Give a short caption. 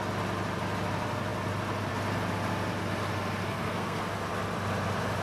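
Large Schlüter tractors' diesel engines running steadily under load while pulling a harrow and a plough through soil.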